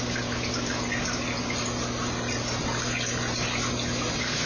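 Steady hiss with a low electrical hum, the background noise of the recording, with a few faint small ticks.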